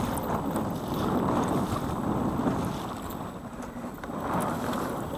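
Pelican Bass Raider boat underway in choppy water: waves splashing against the hull under way, with wind buffeting the microphone.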